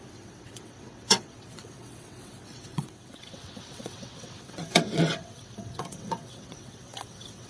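Metal ladle clinking against a steel pot and a glass jar as thick fig jam is ladled into the jar: a few sharp clinks, the loudest about a second in and again about four and a half seconds in.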